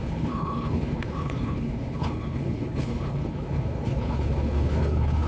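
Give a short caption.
Engine and road noise heard from inside a moving bus.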